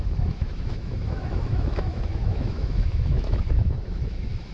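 Heavy wind buffeting the microphone of a mountain bike riding down a rocky trail, with a few sharp knocks and rattles from the bike over the rocks.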